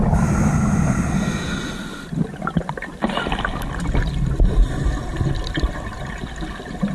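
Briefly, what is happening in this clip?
Underwater noise with a scuba diver's regulator breathing.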